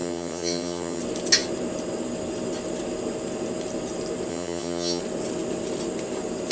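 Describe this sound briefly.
A steady low hum runs under a scattering of sharp clicks: chopsticks tapping the wire grill and mochi as the pieces are turned.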